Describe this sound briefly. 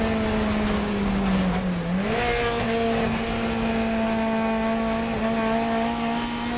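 Fiat 124 Coupe race car's engine, heard inside the cabin, running hard at high revs.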